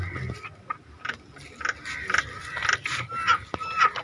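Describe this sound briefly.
Irregular soft clicks and smacks of a newborn donkey foal suckling at its mother's udder.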